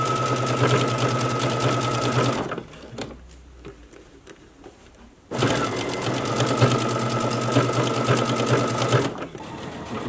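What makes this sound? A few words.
sewing machine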